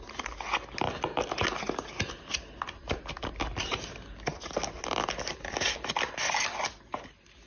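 A small white cardboard box and its paper inserts handled and opened by hand: a dense run of crinkles, rustles and light clicks of card and paper.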